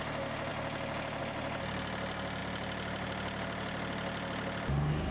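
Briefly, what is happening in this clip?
Wood-Mizer hydraulic bandsaw mill running steadily as its saw head takes the first skim cut along a pine log.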